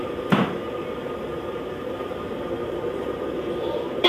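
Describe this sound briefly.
Steady roar of the gas burner under a wok of frying oil as it heats.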